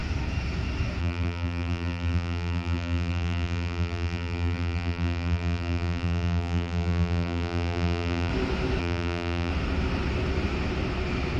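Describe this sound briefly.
NS-93 rubber-tyred metro train running between stations, heard from inside the car.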